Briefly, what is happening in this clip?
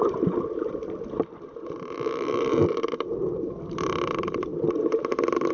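Muffled underwater sound from a Contour Roam 2 action camera held beneath the surface while snorkeling.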